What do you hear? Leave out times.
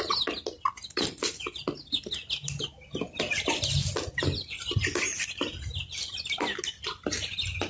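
Half-grown chicks pecking feed off cardboard: a patter of quick sharp taps, with soft chirps and clucks.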